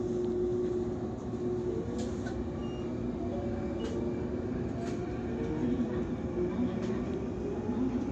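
Toyohashi streetcar running along street track, heard from inside the front of the car: a steady rumble of wheels on rail with a constant hum, and a motor whine that climbs slowly in pitch as the tram picks up speed.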